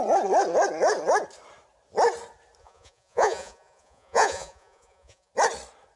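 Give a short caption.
White Swiss Shepherd barking.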